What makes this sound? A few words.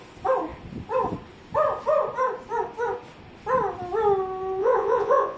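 dog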